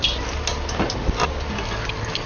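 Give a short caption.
Batter-coated buns deep-frying in hot oil in a kadai, a steady sizzle. Several sharp metal clinks of a steel slotted spoon against the pan cut through it.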